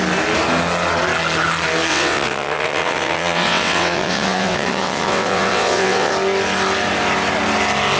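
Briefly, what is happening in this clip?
A car spinning doughnuts on tarmac: its engine held at high revs, the pitch stepping up and down, with tyres squealing and skidding.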